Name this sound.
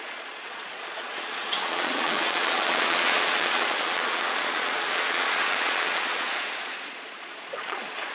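ocean waves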